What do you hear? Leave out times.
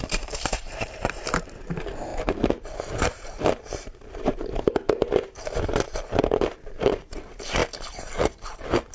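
A person biting and chewing a chunk of hard white ice: close crunching made up of a dense, continuous run of sharp cracks and crackles as the ice breaks between the teeth.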